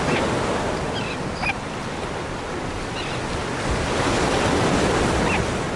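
Steady wash of surf and wind on a seabird island, with a few faint, short bird chirps now and then.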